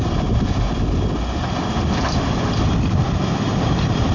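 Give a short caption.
Steady mechanical noise of a working wash plant, with its conveyors and screen deck running.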